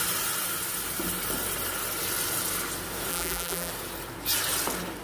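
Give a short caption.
Tamarind water sizzling and bubbling in the hot oil and masala of a kadai as a wooden spatula stirs it, the sizzle dying down as the liquid settles.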